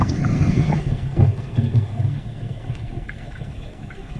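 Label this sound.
scuba bubbles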